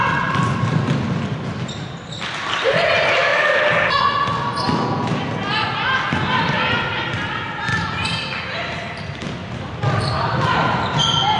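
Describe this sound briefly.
Live basketball game sound in a large gym: a basketball bouncing on the hardwood court amid indistinct shouts and calls from players, coaches and the bench.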